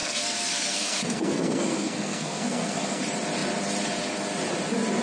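Horizontal band sealer running: a steady motor hum with a high hiss that stops about a second in, then a short louder burst of noise.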